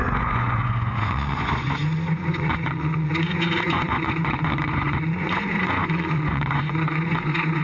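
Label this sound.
tricopter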